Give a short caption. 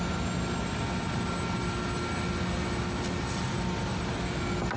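Steady mechanical drone of shop machinery.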